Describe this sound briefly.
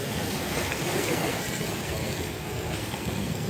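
Small waves of the Tagus estuary lapping gently and continuously on a pebbly, rocky shore, in soft swells.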